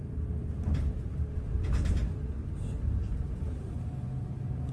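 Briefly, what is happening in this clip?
Bus engine and road rumble heard from inside the moving bus, steady and low.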